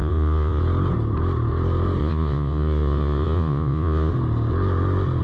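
Dirt bike engine heard on board as the bike is ridden, its pitch stepping up and down as the throttle is opened and closed.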